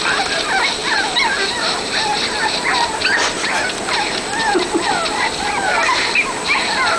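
A litter of puppies whining and yelping, many short wavering high calls overlapping without a break, played through a laptop's speakers.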